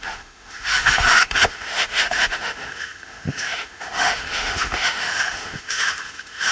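Footsteps crunching and scraping on loose shingle, an irregular run of crunches with louder clusters about a second in and again near the end.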